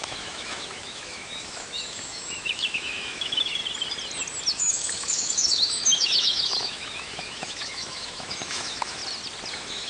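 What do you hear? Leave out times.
Wild songbirds singing and twittering, many short high phrases overlapping through the whole stretch, over a steady outdoor hiss.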